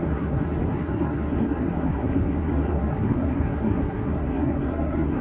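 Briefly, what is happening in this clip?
Steady low drone inside the cabin of a Boeing 737-800 in flight: the CFM56-7B turbofans and the airflow over the fuselage heard through the cabin walls.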